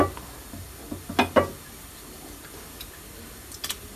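A few faint, short clicks and light knocks at uneven intervals: two close together about one and a half seconds in, and a couple more near the end, over a low steady background.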